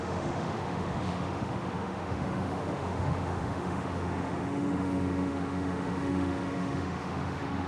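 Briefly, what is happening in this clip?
Steady low drone of distant motor engines with an even background hiss.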